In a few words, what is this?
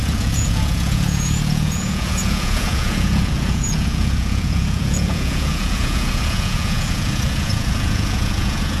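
vehicle engine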